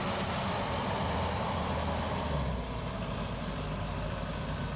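Engine of a small tracked rice carrier hauling grain sacks, running steadily as it crawls through the flooded paddy, its note dropping about halfway through.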